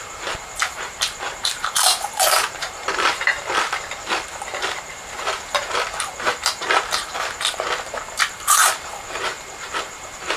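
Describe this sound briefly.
Close-up eating sounds: soft mouth clicks of chewing soft rice and potato.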